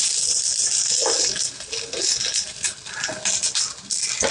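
Chopped onions tipped into hot oil in a steel pot, sizzling at once. The hiss is strongest for the first second and a half, then thins to scattered crackles and light clicks of the onions on the steel.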